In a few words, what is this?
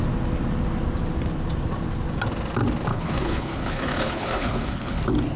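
electric starter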